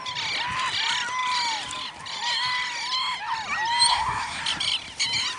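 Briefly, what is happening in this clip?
Several animals giving short, high, arching honk-like calls again and again, overlapping one another.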